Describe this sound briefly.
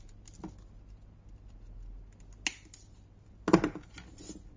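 Small wire cutters snipping thin metal wire: a few separate sharp snips and clicks.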